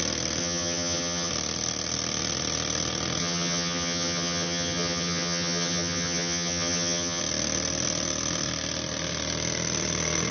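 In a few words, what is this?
rock drill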